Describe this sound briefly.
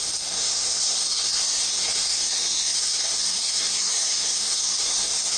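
A steady, high-pitched whirring hiss like a small fast motor running.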